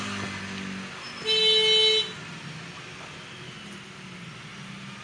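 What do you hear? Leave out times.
Vehicle engine and road noise heard from inside a car's cabin, steady and low.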